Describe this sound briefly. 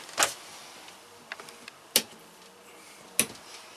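Rocker switches on a 12-volt switch panel clicking as they are flipped: about nine short, sharp clicks at uneven intervals.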